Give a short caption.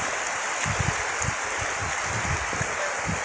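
Shallow river flowing steadily, a constant rushing of water.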